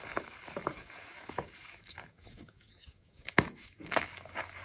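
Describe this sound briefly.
Blocks of gym chalk (magnesium carbonate) being crushed and crumbled by hand into powder: dry, gritty crunching in irregular bursts, with sharp snaps now and then as pieces break off.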